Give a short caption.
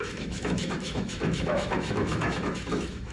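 Hand tools knocking, scraping and rubbing on metal fittings under the rear of a VW Bay Window bus as the engine is unbolted for removal. The knocks are irregular.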